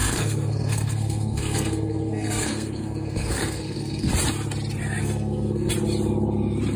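A child's bounces, flips and landings thump on a trampoline mat, about five separate thumps, the strongest near the start and about four seconds in. Under them runs a steady, engine-like low hum.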